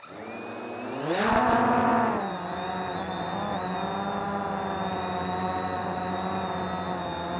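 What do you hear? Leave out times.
Quantum Nova quadcopter's four motors and propellers, heard through its own onboard camera.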